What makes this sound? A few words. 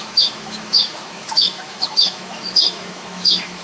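bird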